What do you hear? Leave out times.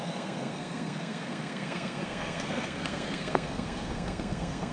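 Small 1/20-scale electric RC car (Wltoys 20409) driving on cracked asphalt: a motor-and-gear whine that rises and falls in pitch in several spells as it speeds up and passes, with tyre noise and small clicks.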